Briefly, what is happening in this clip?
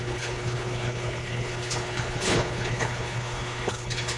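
Steady electrical mains hum from equipment in an electrical room, with occasional sharp clicks and knocks from hands and tools working at a metal electrical panel.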